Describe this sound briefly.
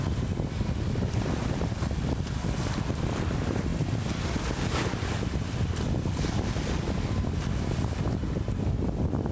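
Strong wind buffeting the microphone in a dense, steady low rumble, over the wash of choppy sea.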